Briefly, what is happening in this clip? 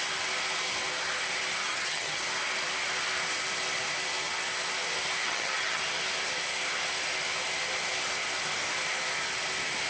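Twin jet engines of a Boeing 777 climbing away after takeoff at high thrust: a loud, steady roar with a faint high whine running through it.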